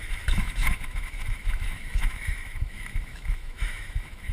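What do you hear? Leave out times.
Mountain bike riding fast down dirt singletrack, heard from a handlebar-mounted GoPro: wind buffeting the microphone, tyres rolling over the dirt and the bike rattling, with frequent jolts over bumps.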